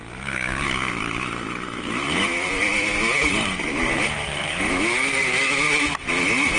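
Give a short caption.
Dirt bike engine revving up and down repeatedly while riding a motocross track, with a steady rushing noise over the mounted GoPro's microphone.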